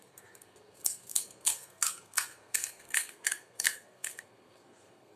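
Crisp, hollow pani puri shell crackling as a thumb presses in and breaks a hole in its top. About a dozen short, sharp crunches come over some three seconds, roughly three a second.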